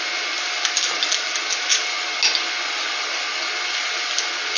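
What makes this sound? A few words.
tape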